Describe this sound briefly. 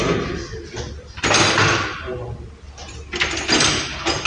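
Hand tools clattering and scraping against a steel tool chest as they are picked up and put down: a string of separate metallic clanks and scrapes, some with a short ring.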